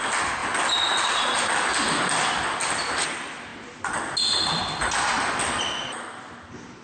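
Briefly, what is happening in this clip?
Table tennis ball knocking back and forth between paddles and table during a rally, with short high squeaks now and then.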